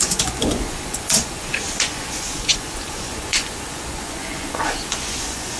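Typing on a Sony VAIO laptop keyboard: a quick run of key taps at the start, then single sharper key clicks spaced roughly a second apart, two of them louder than the rest.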